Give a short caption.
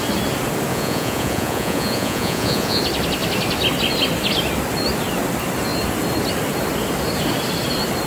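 Steady rush of churning water.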